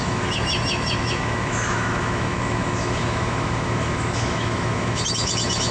Soundscapes > Nature
AMBRurl Birds, Faint Room Tone Buzzing, Light Breeze Through Trees Nicholas Judy TDC
Birds chirping with faint room tone buzzing and light breeze through trees.